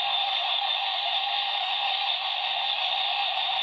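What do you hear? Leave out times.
Sound module of a 1:12 Hachette Star 266 truck model playing its engine-running sound through the model's small built-in speaker: a steady, thin engine noise with no deep tones.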